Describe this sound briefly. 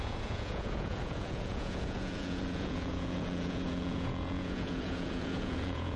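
Shifter kart engine running hard on track.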